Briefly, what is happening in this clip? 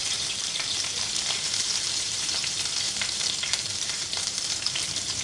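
Mustard seeds, urad dal, whole chillies and curry leaves frying in hot coconut oil in a clay pot: a steady sizzle with fine crackling from the spluttering seeds.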